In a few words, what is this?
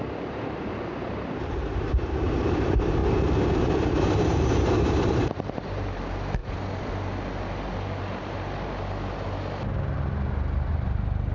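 hovercraft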